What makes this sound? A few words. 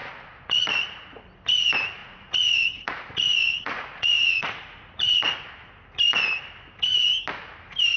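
firework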